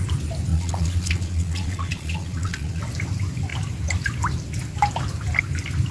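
Rain falling on a fish pond: many small raindrops plinking irregularly into the water, some with a quick upward pitch, over a steady low rumble.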